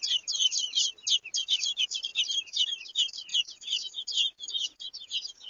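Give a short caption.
American robin nestlings begging for food: a rapid, unbroken stream of short, high-pitched squeaks from several chicks at once.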